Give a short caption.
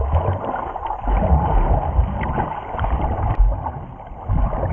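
Muffled underwater noise picked up by a submerged GoPro Hero4 Session during snorkeling.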